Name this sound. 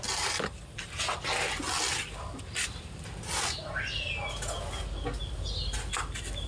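shovel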